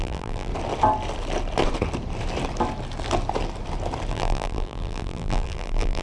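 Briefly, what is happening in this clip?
Thin plastic packing bag crinkling and rustling as helmet speakers and their wires are worked out of it by hand.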